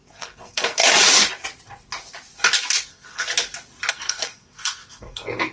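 A printed paper picture bitten and torn with the teeth: a loud rip about a second in, then paper crackling and crinkling in short bursts as it is chewed.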